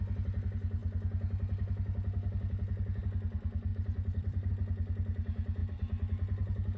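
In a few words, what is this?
vehicle engine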